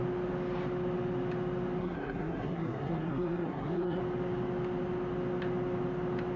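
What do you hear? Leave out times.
Steady hum of bench test-equipment cooling fans, with a strong steady tone.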